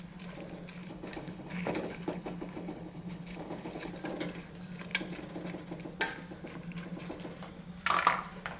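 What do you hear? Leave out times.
Cassava leaves boiling in an aluminium pot, with a utensil clinking and knocking against the pot now and then over a steady low hum.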